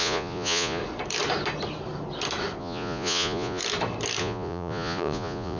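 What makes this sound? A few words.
ratchet wrench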